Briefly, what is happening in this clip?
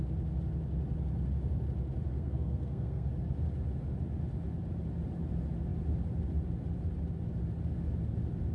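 Vehicle engine and road noise heard from inside the cab while cruising at highway speed: a steady low drone with an even hum.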